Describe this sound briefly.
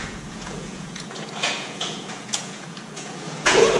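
Mountain bikes and gear being handled: scattered knocks and clatter.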